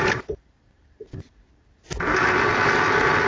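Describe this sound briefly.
Small metal lathe running, turning down an aluminium bar with a cutting tool: a steady motor and spindle hum with a constant tone. It cuts off to silence suddenly several times and starts again each time.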